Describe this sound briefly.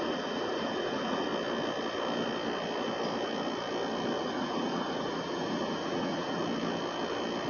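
Split-type air conditioner outdoor unit running: the compressor and condenser fan give a steady mechanical hum with a steady high whine.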